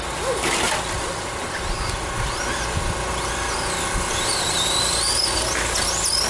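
Electric RC short-course trucks' motors whining, the pitch rising and falling as they speed up and slow through the corners on a dirt track. There is a brief rush of noise about half a second in.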